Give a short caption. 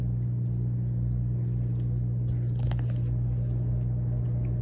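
Steady low electrical hum of running aquarium equipment such as a pump.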